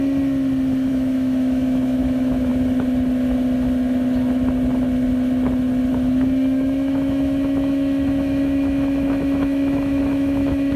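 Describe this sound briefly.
Johnson 88 SPL V4 two-stroke outboard motor running steadily at planing speed, its pitch shifting slightly up and down a few times, over the rush of water from the wake.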